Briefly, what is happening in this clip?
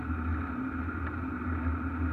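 Steady rumbling noise of a bicycle ride as picked up by a bike-mounted camera's microphone: wind and tyre-on-asphalt rumble, with a few faint clicks scattered through.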